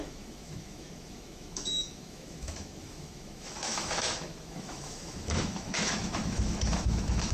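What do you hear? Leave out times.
Household handling sounds: scattered clicks and knocks as a cupboard or shelf overhead is reached into.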